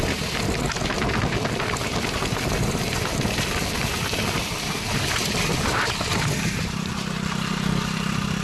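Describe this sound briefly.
Wind rushing over the microphone with the running of a motorcycle engine and its tyres on a rough dirt road.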